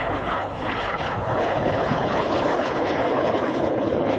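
Hawker Hunter jet flying a display pass: a steady jet roar that grows slowly louder.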